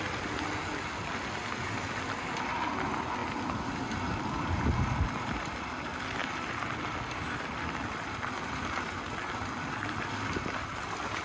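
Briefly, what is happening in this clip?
A noisy bicycle rolling along a gravel path, its tyres crunching steadily with a fine crackle.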